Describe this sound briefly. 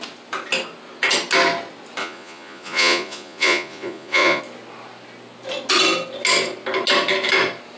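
Irregular metallic clinks, taps and clatter of hand tools and small metal parts being handled at a boiler during work to remove and rewire its circulating pump. A faint steady hum runs underneath.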